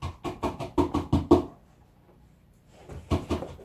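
Quick run of hollow knocks, about five a second, then a few softer ones near the end, from a hand pumping the cone of a DD Audio Redline 815d 15-inch subwoofer to test its suspension, which is fairly loose.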